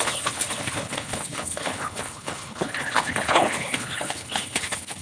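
Free-range village chickens and roosters pecking at feed, their beaks tapping quickly and unevenly against the feed bowl and the ground, with a few short clucks in the middle.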